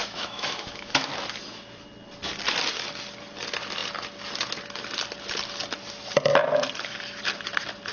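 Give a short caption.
Plastic bag of dried beans crinkling as it is handled and opened, the beans shifting inside.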